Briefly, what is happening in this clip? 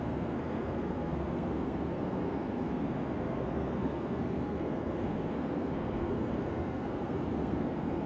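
Steady, even drone of a jet airliner in flight, a constant low rumble with no change in pitch or level.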